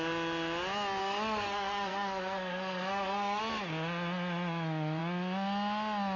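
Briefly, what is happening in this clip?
Husqvarna 572XP, a 70 cc two-stroke chainsaw, cutting into a large spruce log at high revs.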